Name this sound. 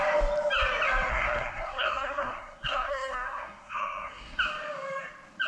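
hound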